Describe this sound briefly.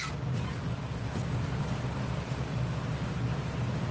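Steady low hum of grow-tent fans running.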